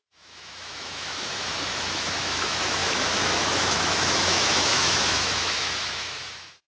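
Surf washing onto a sandy beach: an even hiss of water that swells for about four seconds, then fades and cuts off abruptly near the end, with a low steady hum underneath.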